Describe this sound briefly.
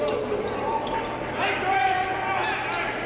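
Game sound from a gym: a basketball dribbling on a hardwood court, with scattered sharp knocks and faint voices from players and spectators echoing in the hall.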